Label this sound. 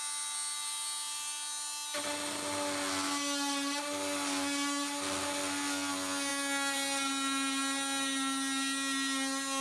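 multi-tool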